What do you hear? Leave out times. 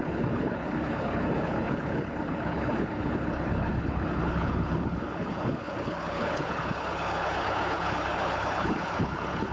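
Telehandler engine running steadily.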